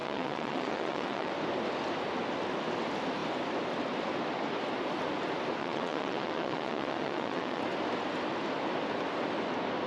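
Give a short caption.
Steady rushing of river water, as in the tailwater below a lock and dam, an even hiss-like rush with no breaks or changes.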